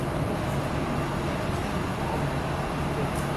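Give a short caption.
Steady roar of airliner jet engines idling as the aircraft taxi, with a low even hum running under it.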